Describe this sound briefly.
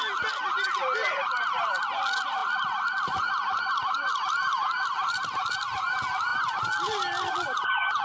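Several police sirens sounding at once, rapid yelp sweeps overlapping slower rising and falling wails.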